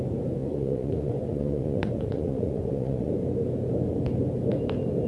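Steady low background rumble with a few faint, scattered ticks and a brief faint high tone near the end.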